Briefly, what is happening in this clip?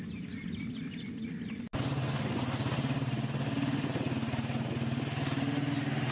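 A small motorcycle engine running steadily at an even speed.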